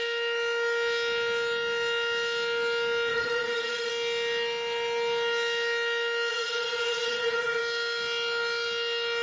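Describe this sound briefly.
ACA Banshee outdoor warning siren sounding a loud, steady tone during its test, holding one pitch throughout.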